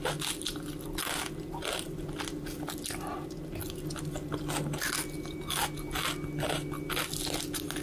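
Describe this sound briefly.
Close-miked bites and chewing of crunchy crumb-coated fried lobster tails: sharp, irregular crackling crunches, repeated throughout.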